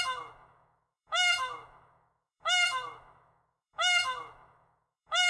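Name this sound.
peacock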